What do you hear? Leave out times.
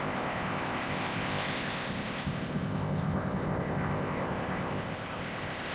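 Steady rushing outdoor noise of wind and distant surf by the sea.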